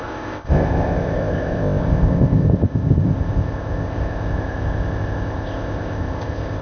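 Low, steady rumble inside a car's cabin, with wind buffeting the microphone. It cuts in abruptly about half a second in and cuts off about a second before the end, where a woman's voice returns.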